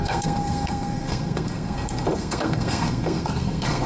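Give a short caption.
Hands handling wiring and plastic connectors inside a printer.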